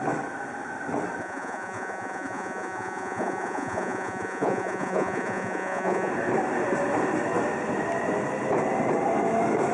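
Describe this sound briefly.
JR Central 313 series electric multiple unit pulling away from a station platform.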